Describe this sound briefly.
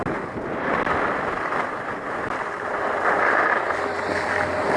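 Wind buffeting a skier's body-worn camera microphone while skiing downhill, mixed with skis sliding over snow.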